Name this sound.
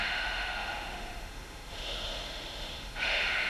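breathing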